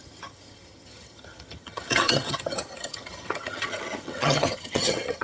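Handling noise from a security camera housing being picked up and turned over on a workbench: a string of light clicks, knocks and rattles beginning about one and a half seconds in.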